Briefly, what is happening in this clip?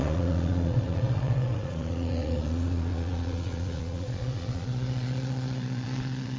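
Long Island Rail Road diesel train pulling out.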